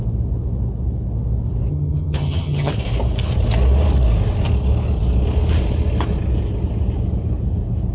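Steady low rumble, with a few seconds of irregular clicks and scrapes in the middle as a fishing rod and its tackle are handled at a rod tripod.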